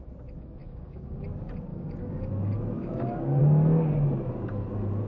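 Car engine heard from inside the cabin, accelerating with its pitch and loudness rising. The pitch drops once about four seconds in at a gear change, and the engine pulls on. A light, fast, regular ticking stops about two seconds in.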